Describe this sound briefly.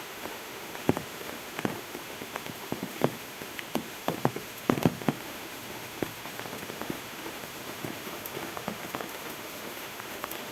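Steady rain falling on foliage, roofs and a wet road.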